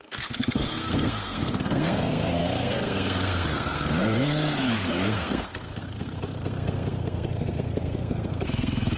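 Off-road enduro motorcycle engine that cuts in suddenly about half a second in. It revs up and back down twice, then runs on steadily with its pitch slowly climbing near the end.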